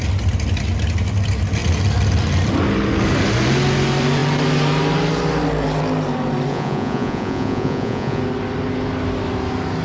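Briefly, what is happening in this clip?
Dragster engines idling loudly.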